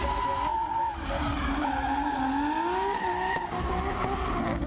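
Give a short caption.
Drift car's engine revving up and down over and over as it slides, with tyres screeching on the tarmac. The sound stays loud and steady throughout.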